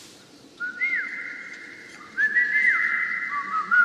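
A person whistling bird-like calls in imitation of a starling. Each note glides up and then holds: a short call about a second in, then a longer run of calls from about halfway through.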